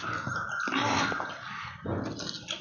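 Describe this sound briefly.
Several people eating with their hands: close chewing and wet slurping of curry, with many small clicks and smacks.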